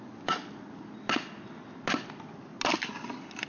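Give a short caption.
Wooden baton striking the spine of a Schrade SCHF1 fixed-blade knife to drive it down through a board and split it.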